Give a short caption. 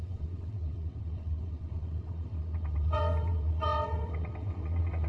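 Diesel locomotive approaching.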